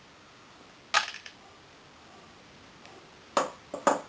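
Sharp metallic clicks of pliers and wire being handled on a wooden tabletop. There is one click with a short rattle about a second in, then two more about half a second apart near the end.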